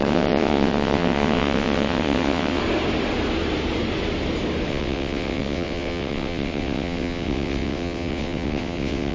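A ferry's engines running on board: a steady low rumble that eases slightly partway through, with a few light clicks near the end.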